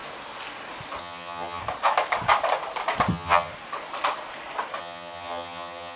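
Heavy rain falling with a steady hiss. From about one and a half to four seconds in comes the loudest part, a burst of sharp, irregular taps of drops striking a hard surface close by.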